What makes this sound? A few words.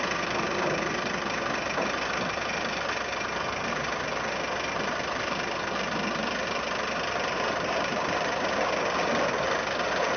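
truck engine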